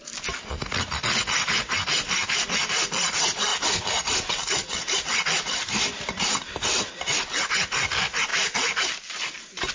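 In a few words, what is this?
hoof rasp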